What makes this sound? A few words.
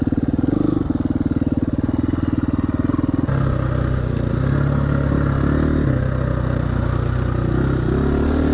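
motorcycle engine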